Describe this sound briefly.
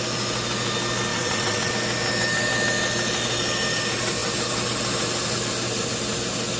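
Band saw running with a steady hum and hiss as its blade rips a stopped cut lengthwise into a solid wood blank.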